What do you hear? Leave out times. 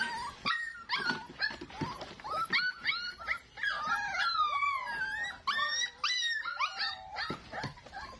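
Several young puppies whimpering and yelping: many short, high cries overlapping one another.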